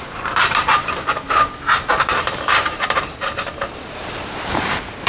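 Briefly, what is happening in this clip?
Small metal carburetor parts and a screwdriver being handled on a sheet-metal pan and the carburetor's air horn: a scattered series of sharp clicks and light taps with soft scraping between them.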